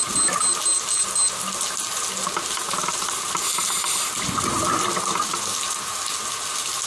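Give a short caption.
Water noise with a continuous crackle of small clicks and a few deeper rushes of water.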